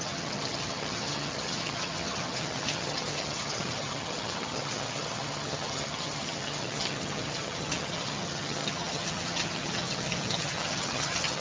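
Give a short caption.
Heavy thunderstorm downpour: a steady hiss of rain pouring onto the paved street and parked cars, with scattered sharp ticks of drops striking close by. Low rumbles of thunder swell beneath it.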